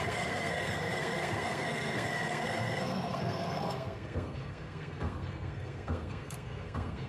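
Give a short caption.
Metal lathe turning a steel gear blank.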